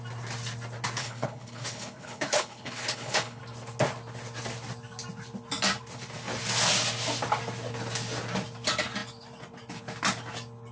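Scissors cutting packing tape and cardboard on a cardboard box, with repeated clicks, knocks and cardboard rustling, and a longer rasping rustle about seven seconds in. A steady low hum runs underneath.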